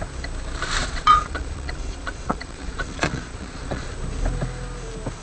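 Scattered light ticks and taps over a low engine and road rumble inside a slowly moving car, picked up by a dashcam's built-in microphone. A short high squeak comes about a second in.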